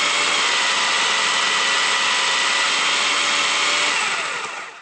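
Food processor motor running steadily at full speed, grinding chicken with cream cheese and hot sauce, then spinning down to a stop about four and a half seconds in.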